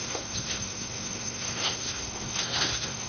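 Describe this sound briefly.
Steady high-pitched insect chorus, with faint scattered crackles of dry leaf litter being scraped aside by hand.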